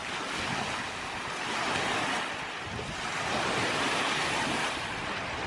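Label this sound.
lake waves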